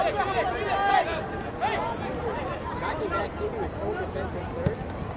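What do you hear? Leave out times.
Several voices shouting and calling out over one another during a soccer match.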